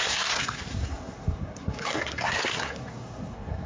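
A tilapia splashing into the water as it is released, with a loud splash at the start and smaller splashes and sloshing about two seconds in.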